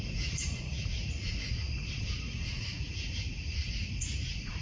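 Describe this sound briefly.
Dusk chorus of crickets and other insects, a steady high-pitched trilling.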